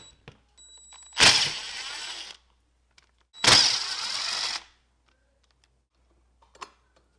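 Power driver spinning a half-inch socket to back the terminal nuts off a winch motor, run in two bursts of about a second each. A few light metallic clicks come between them.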